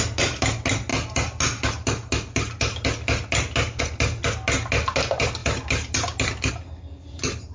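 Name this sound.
fork in bowl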